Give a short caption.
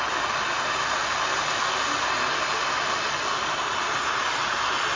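Handheld gas torch burning with a steady hiss as it heats body lead.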